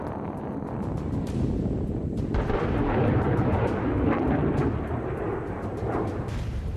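Submarine-launched Trident ballistic missile launch: a deep, continuous rumble of the rocket motor that grows louder and fuller about two and a half seconds in.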